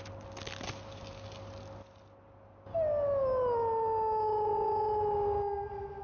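A wolf howls once: a long call that starts high, slides down a little and holds for about three and a half seconds, then falls away. Before it there is a steady low hum. Near the end comes a sudden low thump.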